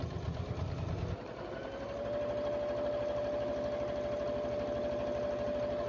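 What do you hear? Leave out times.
Household electric sewing machine stitching a seam.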